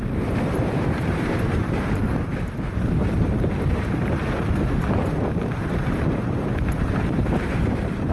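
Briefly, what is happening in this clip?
Heavy wind noise on the microphone of a handlebar-mounted phone as a mountain bike rolls down a dirt and gravel road, with the knobby tyres rumbling over the gravel.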